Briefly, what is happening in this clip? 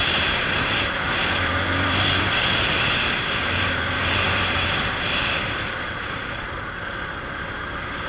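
Motorcycle engine running while riding along a rough road, its low hum rising and easing with the throttle, with wind rushing over the microphone.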